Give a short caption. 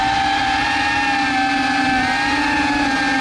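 Cinewhoop FPV drone's brushless motors and ducted propellers in flight, heard close-up from the camera mounted on the drone. A steady whine whose pitch wavers slightly as the throttle changes.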